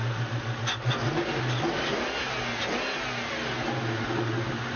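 Ford Mustang GT 4.6-litre V8 idling, then revved once by hand at the throttle body about a second in, the engine speed rising and sinking back to a steady idle.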